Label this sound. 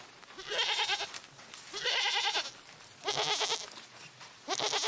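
goat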